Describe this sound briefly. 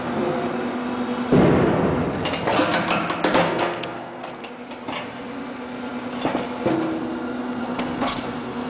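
Hydraulic unit of a Steinex Igloo 480 stone splitter humming steadily. A few times the blade comes down and splits limestone blocks with loud cracking, amid repeated knocks of stone on the machine's steel table.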